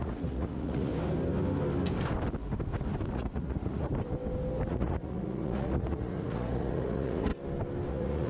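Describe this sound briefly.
Yamaha 70 hp two-stroke outboard running at speed, its pitch stepping and gliding up and down several times as the throttle changes. Wind buffets the microphone.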